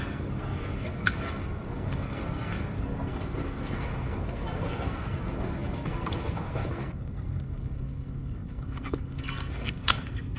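Water lapping and trickling against a fishing kayak's hull among dock pilings, with a steady low rumble of wind on the microphone. Two sharp clicks stand out, one about half a second in and one near the end; the higher hiss drops away about six and a half seconds in.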